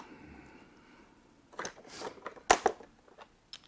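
A handful of light knocks and rustles, about two to three seconds in, from sheets and boards being handled on a wooden workbench.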